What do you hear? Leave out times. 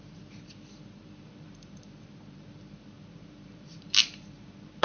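Hand crimping pliers for cable terminals being handled, giving a few sharp metallic clicks as the jaws and handles move.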